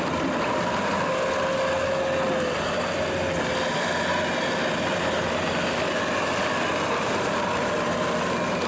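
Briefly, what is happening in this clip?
2016 Bobcat T650 tracked skid steer loader's diesel engine running under load while the machine drives and lifts its boom, with a wavering whine over the steady engine note for much of the time.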